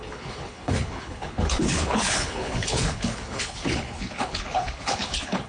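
A stainless steel dog bowl is set down on the floor with a knock about half a second in. Then a Labrador laps water from the metal bowl, in quiet small laps at about three a second.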